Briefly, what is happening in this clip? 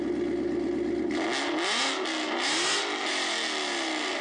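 Ford Mustang GT's 5.0-litre V8 through an aftermarket exhaust, running steadily.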